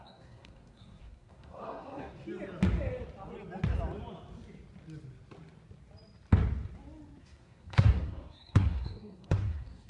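A basketball bouncing on a hardwood gym floor, with about six separate bounces that echo in the large hall. The last three come close together near the end.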